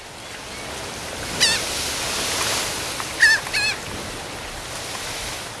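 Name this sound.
gull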